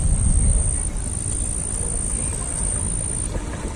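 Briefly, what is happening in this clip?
Steady high-pitched insect shrilling, like crickets, that breaks off briefly a few times, over a low outdoor rumble.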